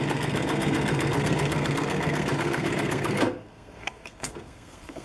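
Juki LU-562 industrial walking-foot sewing machine running at speed, stitching through folded denim in a fast, even rhythm over a steady motor hum. It stops abruptly a little over halfway through, followed by a few light clicks. This is a test seam to check the stitch after the top thread tension has been tightened.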